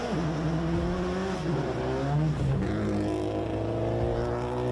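Subaru WRX rally car's turbocharged flat-four engine revving hard on a gravel stage, its pitch rising and dropping through gear changes in the first few seconds, then held at steady revs as the car slides through a corner.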